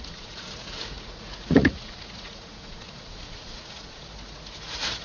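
Log frame and tarpaulin being handled: rustling and light knocking, with one sharp wooden knock about one and a half seconds in and a brief swish near the end.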